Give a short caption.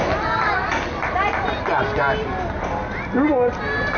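Voices of softball players and spectators calling out and cheering across the field.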